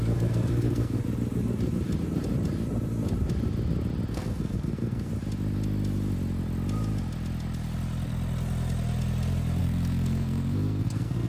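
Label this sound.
motorcycle engine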